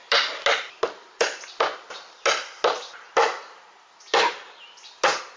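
A child hammering a nail into a wooden board: about eleven sharp strikes, unevenly spaced at two to three a second, with a longer pause about three seconds in.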